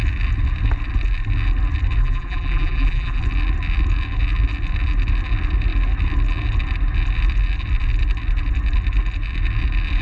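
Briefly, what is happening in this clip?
Steady wind rush and low rumble on a track-bicycle-mounted action camera at race speed, with the hum of tyres rolling on the concrete velodrome surface.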